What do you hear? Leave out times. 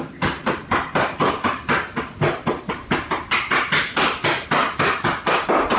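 Hands patting and tapping the body through clothing as Qigong self-massage.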